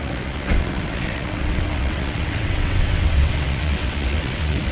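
Four-wheel-drive vehicle driving slowly over rough ground: a low engine and tyre rumble that swells in the middle, with a single knock about half a second in.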